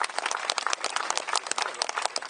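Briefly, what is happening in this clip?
Audience applauding, many hands clapping at once in a dense, continuous stream of claps.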